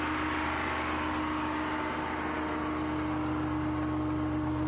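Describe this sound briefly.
A Gradall excavator's engine runs steadily with a constant whine while the upper swings and the telescoping boom extends and retracts. The pitch sags briefly a few times, as if under load.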